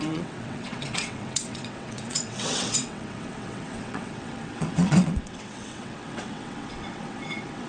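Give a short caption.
Scattered metallic clinks, knocks and rattles of an engine hoist's chain, load leveler and tools being handled.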